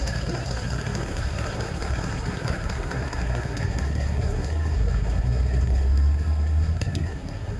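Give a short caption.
A vehicle engine idling steadily.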